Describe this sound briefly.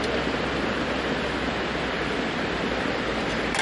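Steady hiss with a few short, sharp clicks as cooking utensils are handled at a small camping grill.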